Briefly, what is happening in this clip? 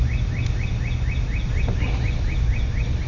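A bird chirping repeatedly.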